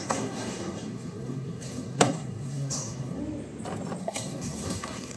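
Water draining from the drain-pump filter opening of an LG front-load washing machine and splashing into a steel basin as the filter is unscrewed. A sharp click stands out about two seconds in.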